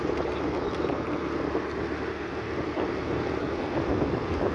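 Steady wind rushing over the microphone together with the running noise of the moving vehicle it is mounted on.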